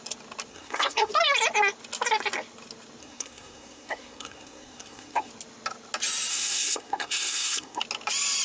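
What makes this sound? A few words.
electric screwdriver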